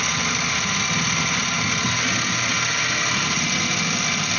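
MicroLux mini milling machine running steadily, its spindle turning a No. 1 countersink that spots a starting hole in a steel billet for the drill that follows.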